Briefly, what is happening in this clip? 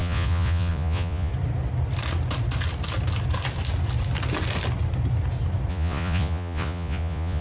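Plastic bags of chiffon rusks crinkling and rustling in irregular bursts as they are picked up, handled and set back in a plastic basket, over a steady low hum.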